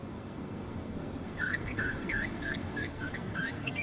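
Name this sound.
bird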